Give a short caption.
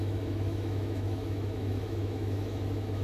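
Fabric rustling and scraping against the metal drum of a Hotpoint vented tumble dryer as clothes are loaded.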